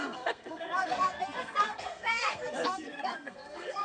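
A group of young people chattering and calling out over one another, many voices overlapping and no single speaker clear.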